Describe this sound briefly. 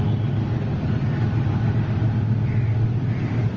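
GEU-40 diesel-electric locomotive's engine running as it approaches through floodwater covering the track, under the wash of water thrown aside by its wheels.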